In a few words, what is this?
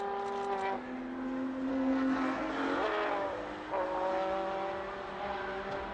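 car engine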